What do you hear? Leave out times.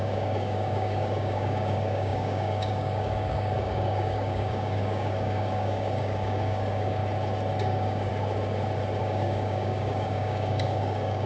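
Metal lathe turning slowly with a twist drill cutting through a metal block, a dense grinding cutting noise over the steady motor hum.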